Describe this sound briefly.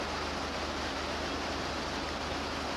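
Steady wash of surf and wind on an open beach.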